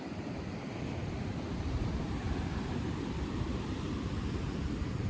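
Wind rumbling on the microphone over the steady wash of surf breaking on the beach, getting louder about one and a half seconds in.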